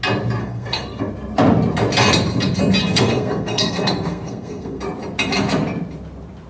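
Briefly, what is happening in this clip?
A hand wrench turning a bolt through a metal bracket.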